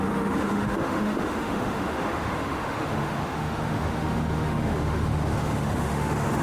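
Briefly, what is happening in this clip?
Steady engine and road-traffic noise with a low hum.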